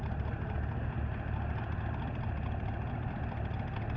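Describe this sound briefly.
Hot rod's engine running with a low, steady rumble that grows louder as the car approaches.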